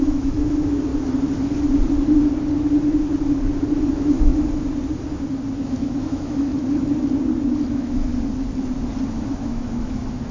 droning, humming electro wires in the spring's wind
Lithuania, 28 March 2012, ~14:00